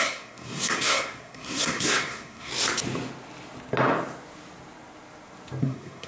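A kitchen knife slicing through raw pumpkin and knocking onto a wooden cutting board, four strokes about a second apart. A single sharp knock about four seconds in, then a soft thud of a pumpkin chunk set down near the end.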